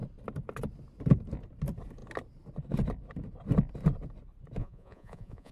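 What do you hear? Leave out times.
Irregular knocks, taps and scraping as a hand works on the plastic parts behind the dashboard around the cabin blower fan, with no steady rhythm.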